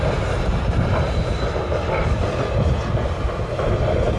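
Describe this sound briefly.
Steam locomotive hauling a passenger train out of a station, heard at a distance over a steady low rumble.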